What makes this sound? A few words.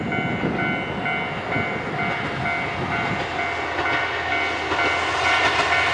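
crossing bell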